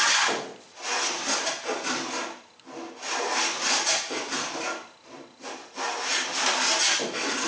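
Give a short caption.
Taylor Tools No. 5½ jack plane taking shavings off a riff-sawn white oak board.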